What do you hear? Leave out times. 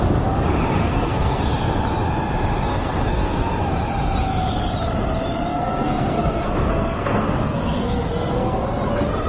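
Electric go-kart's motor whining, its pitch rising and falling as the kart speeds up and slows through corners, over the rumble of the kart on the track, heard from onboard.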